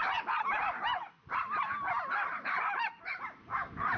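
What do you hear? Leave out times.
A pack of small poodles barking and yapping over one another in quick, high-pitched barks.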